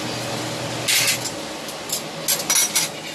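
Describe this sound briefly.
A serving utensil clinking and scraping against a ceramic plate as vegetable filling is spooned onto a lumpia wrapper.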